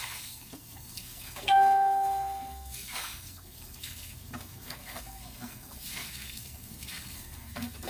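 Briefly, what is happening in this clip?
Water sloshing and splashing as it is scooped from a bucket with a plastic basin and poured out.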